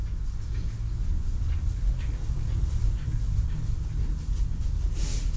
Rivierenbuurt-Zuid, The Hague, The Netherlands - tunnel
rocording in the middle of tunnel